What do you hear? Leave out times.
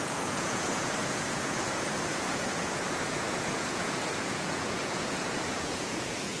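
Small mountain stream rushing over rocks: a steady, even rush of water.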